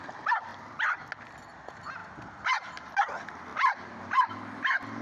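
A Cavapoo barking in short, high yips, about two a second, in excitement that the owner tries to calm.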